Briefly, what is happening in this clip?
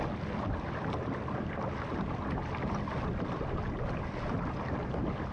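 Motorized Vibe Yellowfin 100 kayak under way: water rushing and splashing along the hull over a low steady motor hum, with wind buffeting the microphone.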